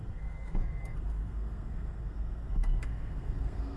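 Toyota Alphard's 3.5 L V6 idling, a low steady rumble heard from inside the cabin, with a few short sharp clicks about a second in and again near three seconds.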